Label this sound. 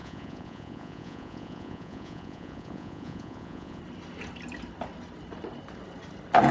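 pouring water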